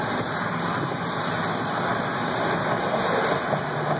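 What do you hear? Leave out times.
Steady cabin noise of a car driving on a wet highway: low engine hum and tyre noise on wet pavement.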